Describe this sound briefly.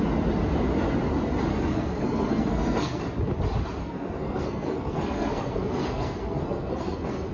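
R32 subway train, Budd-built stainless steel cars, arriving along the platform with a loud, steady rumble of wheels and running gear.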